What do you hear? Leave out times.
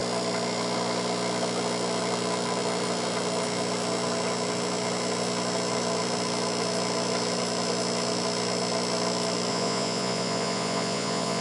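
Steady mains-type electrical hum, several tones stacked together.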